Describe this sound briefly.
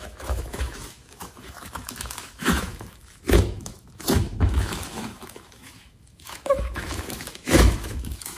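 Hands squeezing, stretching and folding a large lump of slime mixed with clay and glitter, giving irregular sticky clicks, crackles and pops.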